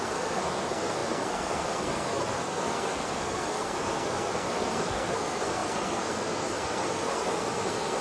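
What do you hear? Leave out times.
Shallow, stony river rushing steadily over rocks and riffles.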